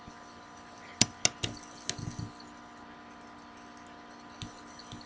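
A few sharp computer mouse clicks close together about a second in, selecting and launching a program, then fainter light ticks near the end, over a faint steady electrical hum.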